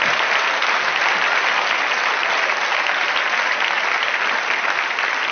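Large theatre audience applauding: dense, steady clapping that eases off slightly near the end.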